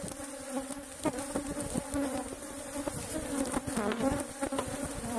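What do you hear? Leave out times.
Honey bees from a defensive colony buzzing loudly around an opened hive: a dense, steady hum with single bees zipping close past and their pitch swinging up and down, over frequent brief knocks and bumps.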